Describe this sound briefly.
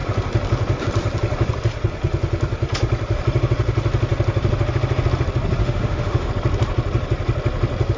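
Suzuki Gixxer motorcycle's single-cylinder engine running at low revs, a steady, even, low exhaust beat as the bike rolls slowly.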